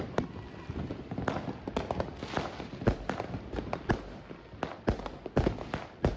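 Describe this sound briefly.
Many fireworks and firecrackers going off at once across the neighbourhood: an unbroken barrage of overlapping bangs, pops and crackling.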